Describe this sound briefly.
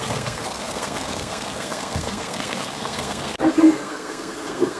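Chicken stew simmering in a pot, a steady low bubbling and sizzling.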